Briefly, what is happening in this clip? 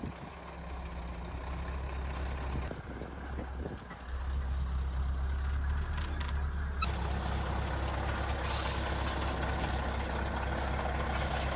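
Heavy diesel engines of a truck and a mobile crane running steadily.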